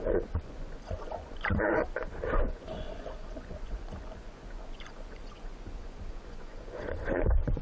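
Wooden speargun fired underwater near the end: a single sharp muffled thud as the shaft is released and hits a fish. It is the loudest sound here. Before it there are softer muffled knocks and rustles of the diver moving in the water.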